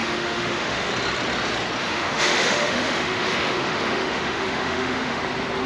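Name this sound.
road traffic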